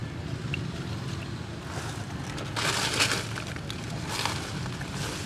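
Dry leaves crackling and rustling in short bursts as a baby macaque moves through leaf litter, loudest about two and a half seconds in, over a steady low hum.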